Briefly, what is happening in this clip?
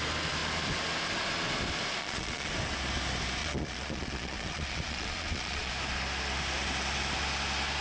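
Strong wind rushing over the microphone.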